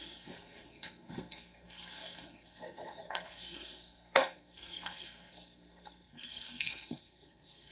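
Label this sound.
knife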